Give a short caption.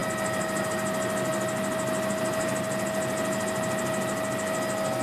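Helicopter in flight heard from inside the cabin.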